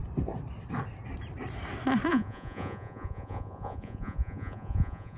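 German Shepherd panting, with a short high-pitched, wavering voice about one and a half seconds in.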